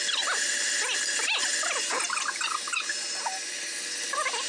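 KitchenAid stand mixer running steadily, whisking egg whites as sugar is added. Over it come many short, squeaky, rising-and-falling whines, an animal's, several a second.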